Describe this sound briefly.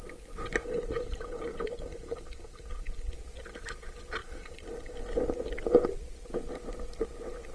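Muffled underwater sound from a camera on a night spearfishing dive.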